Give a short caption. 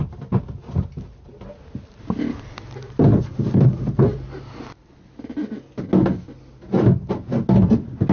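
Black plastic battery boxes being handled and pushed into place on their platforms: a series of irregular knocks and thuds of plastic on plastic.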